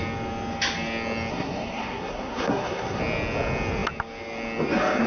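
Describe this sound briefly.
A steady electric motor hum in a woodworking shop, with a few short knocks and rubs as hands handle a turned American oak table leg on the stopped lathe.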